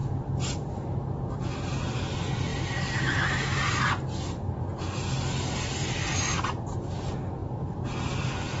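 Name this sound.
marker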